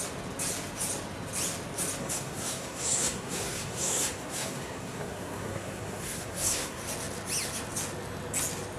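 Flapping wings of a radio-controlled Pteranodon ornithopter: the plastic-film wings rustle on every stroke, about two strokes a second, with a brief lull a little past the middle and a few squeaks mixed in.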